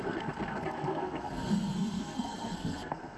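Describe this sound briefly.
Underwater sound picked up by a diving camera: a steady wash with surges of bubbles from scuba regulator exhalations.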